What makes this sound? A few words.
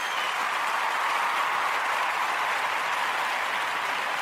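crowd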